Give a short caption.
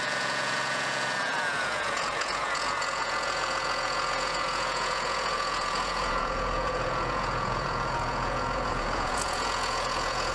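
The Cummins ISB 5.9 L diesel of a 2007 Ford F650 idling steadily.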